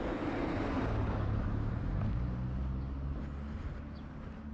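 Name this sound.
car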